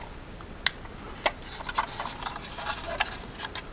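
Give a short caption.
Hard plastic figurine parts clicking and tapping as a railing and staircase pieces are pushed onto their pegs, with light rustling of handling in between.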